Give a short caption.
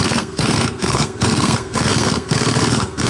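Impact wrench with a long socket extension driving flange bolts on a gearbox's universal joint, hammering in trigger bursts.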